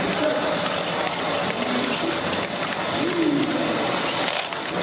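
Steady babble of a crowded exhibition hall, with distant voices and scattered light clicks and rattles from plastic balls moving through motorised LEGO Great Ball Contraption modules.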